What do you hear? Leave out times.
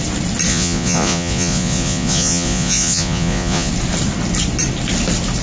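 Forks and spoons clicking and scraping against plastic plates and a takeaway tray while eating spaghetti.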